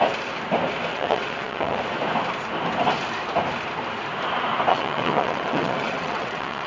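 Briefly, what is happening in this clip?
Electric passenger train running along the track.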